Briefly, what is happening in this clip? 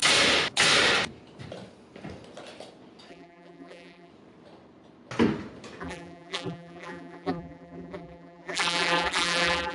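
Repeated sharp knocks and bangs.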